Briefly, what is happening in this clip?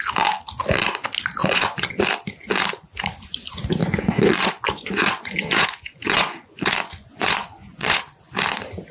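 Close-miked chewing of raw warty sea squirts (Styela plicata).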